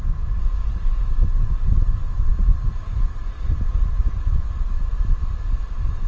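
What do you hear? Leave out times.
Launch-pad ambience at the Falcon 9 pad during the final countdown: a low, gusty rumble with faint steady high tones above it.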